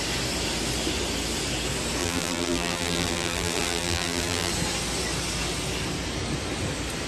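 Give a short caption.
Steady city street noise, mostly passing traffic.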